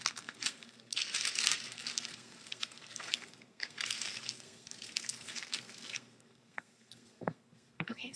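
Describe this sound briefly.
Thin plastic wrapper being torn and peeled off a glossy magazine by hand, crinkling and tearing in irregular spurts with short pauses.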